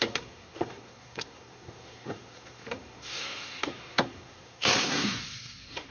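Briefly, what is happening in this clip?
Workshop teardown sounds: a steady run of sharp clicks and knocks from tools and metal parts being handled.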